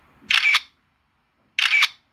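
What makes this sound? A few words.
camera shutter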